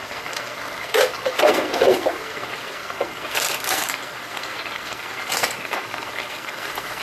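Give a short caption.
Chicken, shrimp and peppers sizzling steadily in a hot wok, with a few sharp clacks and knocks of a wooden spoon against the wok as the stir-fry is tossed.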